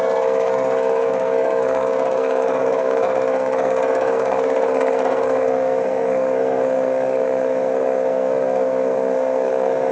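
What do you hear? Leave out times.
Loud steady electrical whine from a pulse motor generator's pulsed coils and driver circuit, several tones sounding together. It shifts in tone a few times as it runs.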